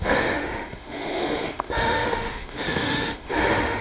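A man breathing hard and fast, winded from exertion, in a rapid run of breaths about one every second.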